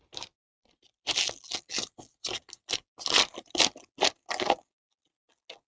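Trading-card pack wrapper crinkling and tearing as it is ripped open by hand: a quick run of short crackles from about a second in, stopping near the five-second mark.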